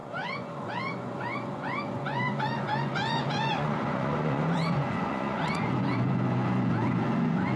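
Juvenile Australian magpie begging for food: a fast run of rising-and-falling squawks, about three a second, that thins out after about four seconds. A low hum grows beneath the calls in the second half.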